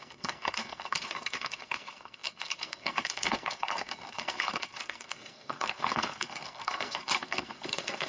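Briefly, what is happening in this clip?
Toy packaging being taken apart by hand: cardboard box and insert handled, plastic wrap and clear tape crinkling and tearing, and twist ties pulled loose, as a steady run of irregular rustles and small clicks.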